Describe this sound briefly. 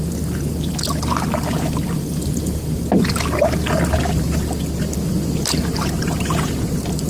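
Canoe paddling: soft strokes and trickling drips from the paddle on calm water, over a steady low hum.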